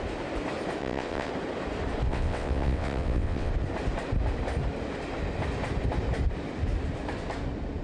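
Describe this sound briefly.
Steam-hauled passenger train approaching and growing louder until the locomotive passes beneath.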